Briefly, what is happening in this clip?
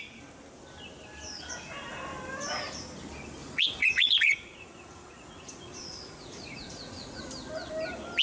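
Red-whiskered bulbul singing.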